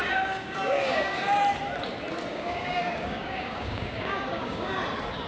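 Several spectators and coaches talking and calling out over one another in a school gym, their voices overlapping throughout.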